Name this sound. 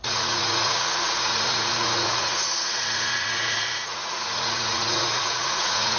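power grinder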